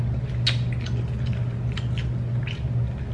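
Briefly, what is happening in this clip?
Close-miked chewing and lip smacking of people eating fried food, with scattered short wet clicks, over a steady low hum.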